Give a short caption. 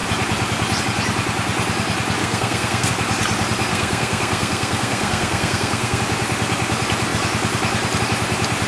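A small engine idling with a steady, evenly pulsing hum that does not change, and a few faint ticks on top.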